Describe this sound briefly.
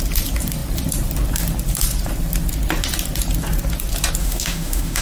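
Wood fire in a fireplace crackling steadily, with frequent small pops and a few louder snaps of the burning logs and twigs over a low rumble of the flames.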